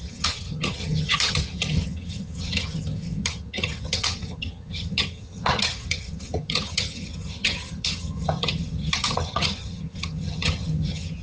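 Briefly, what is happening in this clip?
Bread dough being kneaded by hand in a bowl, the dough now coming together and no longer sticking: irregular knocks and taps as it is pressed and pushed against the bowl. A steady low hum runs underneath.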